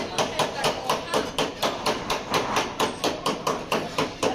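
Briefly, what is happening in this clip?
A short spell of stick-welding crackle.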